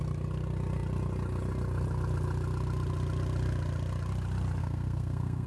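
Yamaha four-stroke outboard motor idling steadily in neutral. It was freshly serviced and started up on the stand about half a minute earlier.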